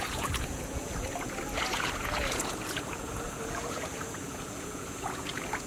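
Water sloshing and lapping in a steady low rumble, with a few light knocks.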